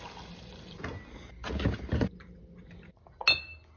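Hot coffee poured from a glass coffee-maker carafe into a ceramic mug, a steady pour and splash of liquid, with louder handling noises about two seconds in and a short, sharp clink near the end.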